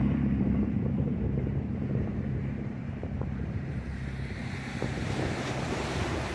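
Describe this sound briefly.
Motorboat engines running with a low steady hum as boats pass through choppy water, over the wash of waves and wind buffeting the microphone.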